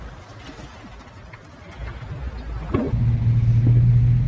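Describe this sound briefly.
Scattered sharp firework pops.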